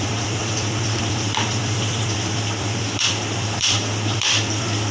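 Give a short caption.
Kitchen dishes and utensils clinking and knocking as they are handled: about eight separate short knocks scattered through, over a steady low hum.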